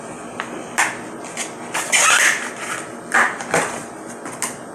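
A plastic phone case being handled and pressed onto a Stylo 4 smartphone: a click, a loud scratchy rustle a couple of seconds in, then a few sharp clicks as the case snaps into place.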